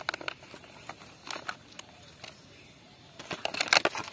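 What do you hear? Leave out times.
A large knife chopping through roast chicken onto banana leaves, with hands tearing the meat apart.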